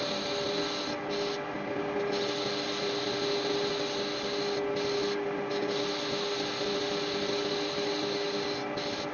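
Metal lathe running with a steady hum while a turning tool cuts a V-groove in a spinning pulley. The cutting hiss drops out briefly several times and fades near the end.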